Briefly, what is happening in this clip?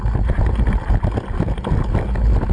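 Heavy wind and handling rumble on a mountain bike's action-camera microphone while riding over a rough, stony track, with frequent short rattles and knocks from the bike jolting on the stones.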